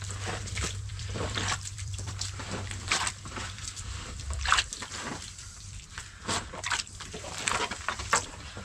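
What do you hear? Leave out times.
Water sloshing and splashing in irregular bursts, with scattered clicks and knocks.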